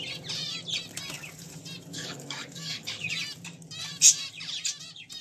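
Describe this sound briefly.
Budgerigar chicks chirping and squawking in rapid repeated calls, with a few louder sharp calls, as a chick is tube-fed by syringe: the begging calls of hungry chicks at feeding time.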